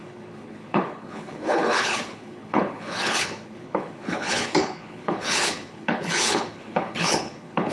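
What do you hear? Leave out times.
Small wooden smoothing plane of maple and ipe, with a PM-V11 steel blade, cutting shavings from the weathered edge of a very hard ipe board.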